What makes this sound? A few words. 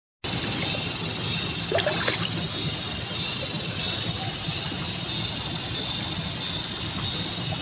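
insects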